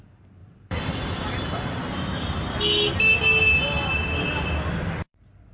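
City street traffic noise, with a vehicle horn honking about two and a half seconds in. The street sound cuts in about half a second in and stops abruptly near the end.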